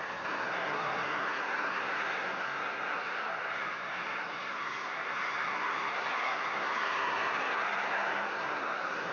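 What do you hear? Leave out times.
Highway traffic.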